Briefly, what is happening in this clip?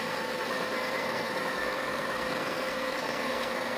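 Scania CN113CLL city bus's diesel engine and drivetrain running steadily under way, heard from inside the passenger cabin, with a steady whining tone over the engine.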